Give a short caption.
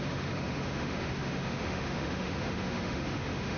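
Piper PA-17 Vagabond's small four-cylinder Continental A-65 engine running steadily at low taxi power, heard from inside the cabin.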